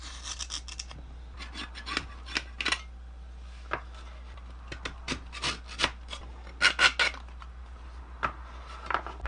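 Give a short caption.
A scraper blade scraping softened, crunchy old paint off a metal worm gearbox housing, in many short, irregular scratchy strokes.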